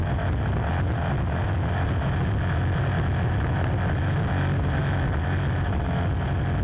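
The inboard V8 engine of a 5.0-litre class racing hydroplane running steadily under way, heard loud from the cockpit, with no change in pitch.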